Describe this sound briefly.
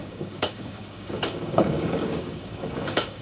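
Chassis of a miniature steam locomotive rolled back and forth by hand along a metal build track: its metal wheels rumble on the rails in four swells, with sharp clicks and knocks in between.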